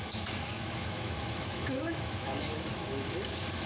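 Slices of bread shallow-frying in hot oil in a frying pan: a steady sizzle.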